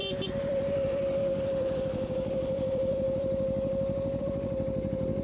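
Motorcycle engine running at a steady speed, a steady high whine riding over its dense low pulsing, with wind rushing past. A brief rattle comes just after the start.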